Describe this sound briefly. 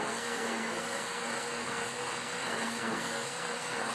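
Handheld immersion blender running steadily in a jug, churning pancake batter of eggs, milk and flour. Its motor hum shifts slightly in pitch a few times as the load in the batter changes.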